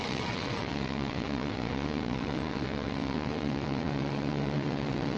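Scania G460's inline-six diesel engine running at low revs, heard from inside the cab as the truck creeps forward; a steady drone with a low hum.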